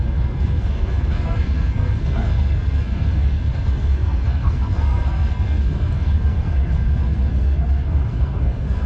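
Open-air market background: a steady low rumble throughout, with faint voices of people talking at a distance.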